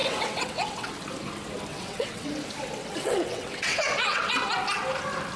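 A young child laughing in short bursts, near the start and again about three and a half seconds in, with water running and splashing at a water play table.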